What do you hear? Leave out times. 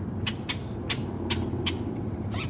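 Sharp, short clicks, about eight of them at uneven intervals, over a steady low rumble.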